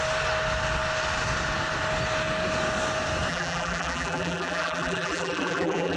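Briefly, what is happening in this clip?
Jet airliner engines running, a steady whine over a broad rush of engine noise, with gusty wind rumbling on the microphone.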